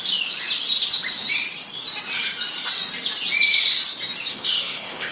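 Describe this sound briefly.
Aviary finches, zebra finches among them, chirping constantly with many short, high calls overlapping one another.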